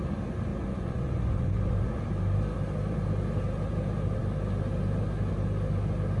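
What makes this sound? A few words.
backhoe engine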